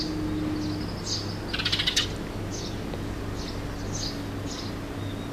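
Red-rumped swallow calling: short high chirps about twice a second, with a brief rapid rattle about one and a half seconds in, the loudest part. A faint steady low hum runs underneath.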